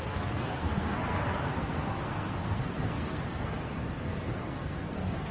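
Steady outdoor background noise: wind on the microphone with a low rumble of distant road traffic.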